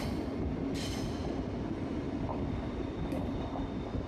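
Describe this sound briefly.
An ÖBB Class 1144 electric locomotive and its CityShuttle coaches rolling slowly past, the wheels rumbling over the track.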